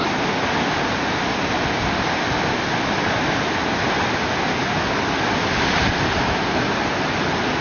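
Steady rushing roar of a waterfall, even in level with no gusts or breaks.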